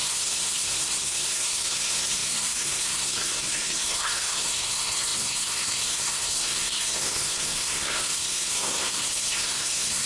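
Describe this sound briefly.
Bathroom sink tap running, a steady stream of water pouring into the basin.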